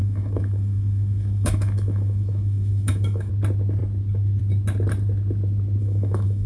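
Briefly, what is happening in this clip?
Metal spoon clicking against a stainless steel saucepan at irregular intervals, about a dozen times, as marshmallows are added to the simmering liquid and stirred. A steady low hum sits underneath.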